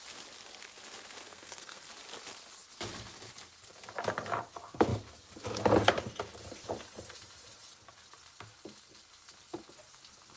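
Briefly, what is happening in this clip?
Thin plastic bread bag crinkling as slices are taken out, over a steady sizzle of sausages frying in a pan.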